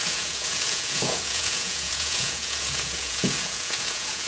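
Diced potatoes and crumbled turkey sausage sizzling in a nonstick skillet as a spatula stirs and scrapes through them. There is a steady hiss, with a couple of short knocks from the spatula against the pan.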